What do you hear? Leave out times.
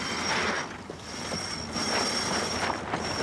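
A boat under way on open water.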